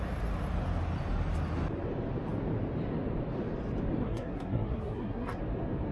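Steady city street noise: a continuous rumble of traffic, heaviest in the first two seconds, with a few faint clicks.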